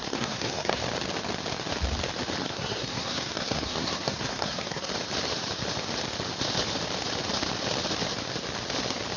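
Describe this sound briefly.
Jumbo Fireworks Colour World Fountain, a ground fountain firework, burning.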